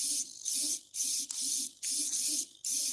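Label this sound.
servo motor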